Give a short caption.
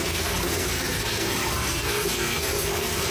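Water running steadily into a bath, an even, continuous rush of pouring water.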